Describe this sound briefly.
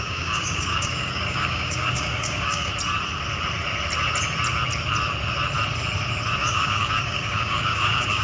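A chorus of paddy-field frogs calls continuously.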